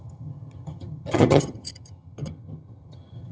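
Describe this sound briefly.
A ratchet wrench and hand tools working on metal fittings: a few short clanks and rattles.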